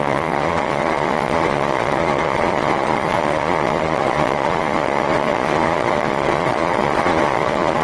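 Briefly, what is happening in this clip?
Inside the cabin of a Skoda Octavia RS 4x4 with the four-cylinder 2.0 TDI diesel, running flat out in sixth gear at about 4,000 rpm and well over 200 km/h: a steady, loud mix of engine drone, wind and tyre noise.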